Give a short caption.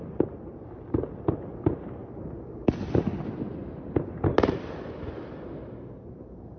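Fireworks going off in a rapid string of sharp bangs and crackling pops.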